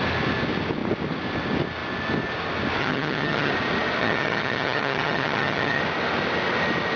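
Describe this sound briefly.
Twin-engine CAT 657E wheel tractor-scraper driving past close by, its diesels running steadily.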